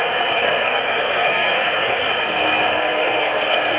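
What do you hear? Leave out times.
CNC router spindle running steadily while its bit cuts into a rubber sheet, a constant whirring machine noise.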